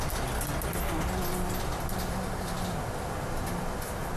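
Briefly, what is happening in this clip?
Inside a city bus cruising along a road: the engine runs steadily under the tyre and road noise, with occasional light clicks and rattles from the cabin.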